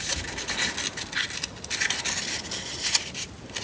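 Paper rustling and rubbing as fingers handle a rolled paper cone and press small glued paper pieces onto it, in uneven soft scrapes.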